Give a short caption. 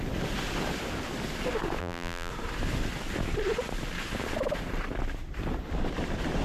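Wind buffeting the microphone of a body-worn camera during a downhill ski run, mixed with the steady hiss and scrape of carving skis over chopped-up snow.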